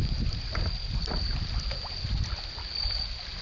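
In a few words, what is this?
wind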